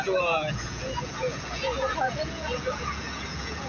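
Steady low rumble of a road vehicle's engine and tyres, heard on board while it drives along.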